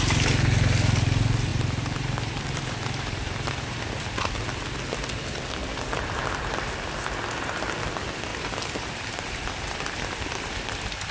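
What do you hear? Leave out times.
Light drizzle pattering steadily on surfaces.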